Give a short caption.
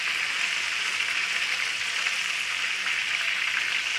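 Beef seekh kebabs on wooden skewers frying in hot oil in a pan, with a steady sizzle.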